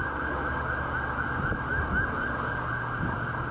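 A siren sounding in a fast yelp, rising and falling about four times a second, over a low rumble of wind and traffic.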